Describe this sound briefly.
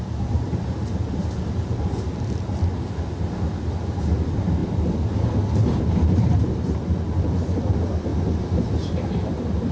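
Wuppertal Schwebebahn suspension-railway car running along its overhead rail, heard from inside the car: a steady low rumble from the steel wheels on the track, with scattered light clicks and rattles.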